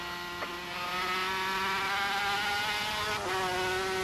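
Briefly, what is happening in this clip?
Yamaha TZ250 two-stroke twin racing engine at race pace, heard from on board.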